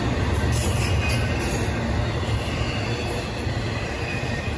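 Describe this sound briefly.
Intermodal freight train's well cars, loaded with double-stacked containers and truck trailers, rolling past: a steady low rumble of steel wheels on rail with faint high wheel squeal and occasional clicks over the rail joints.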